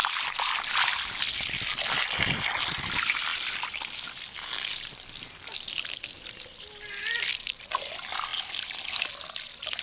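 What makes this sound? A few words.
pouring water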